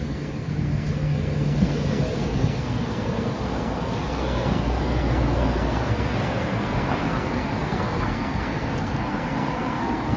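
Road traffic: cars passing on a street, a steady rush of engines and tyres.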